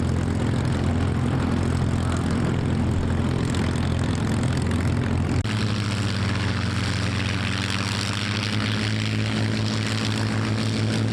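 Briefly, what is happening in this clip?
P-51D Mustang warbirds taxiing, their V-12 Merlin piston engines running steadily at low power with the propellers turning.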